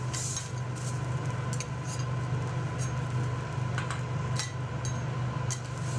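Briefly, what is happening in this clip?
Metal spatulas scraping, tapping and clinking on a teppanyaki steel griddle, with bursts of sizzling, over a steady low hum.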